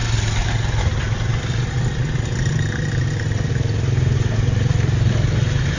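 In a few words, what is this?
motorcycle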